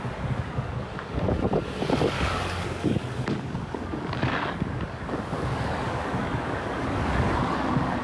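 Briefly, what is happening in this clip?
Road traffic passing close by: a steady rush of car tyres and engines, with wind buffeting the microphone.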